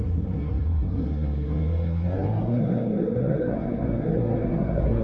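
ATV engine running low through muddy water, then revving up a little past halfway and holding a steady higher pitch before backing off right at the end.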